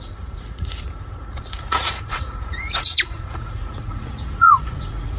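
Two short, loud, high-pitched animal calls: a sharp chirp about three seconds in, then a brief falling whistle a second and a half later, over faint rustling and clicks.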